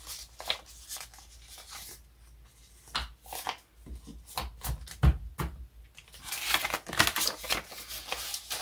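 Paper prop-money bills rustling and flicking as they are handled and sorted by hand, in scattered soft bursts, with a single louder knock a little past halfway.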